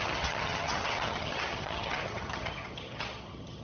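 A congregation applauding in a large hall, the clapping dying away to a few scattered claps near the end.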